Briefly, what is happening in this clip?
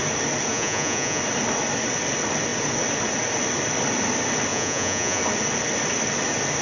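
Gas torch flames hissing steadily while a glassblowing lathe spins, with a constant high whine over the noise. The hand torch is preheating the lathe's stem holder before a tube mount goes in.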